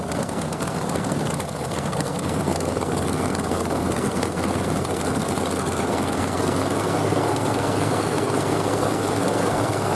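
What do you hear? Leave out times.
Wright nine-cylinder radial aero engine running on a test stand, turning a two-blade propeller.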